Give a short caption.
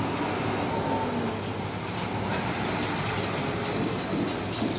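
Fuel tanker truck driving slowly past close by: the steady running of its diesel engine mixed with tyre and road noise.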